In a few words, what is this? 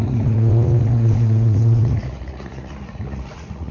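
boat engine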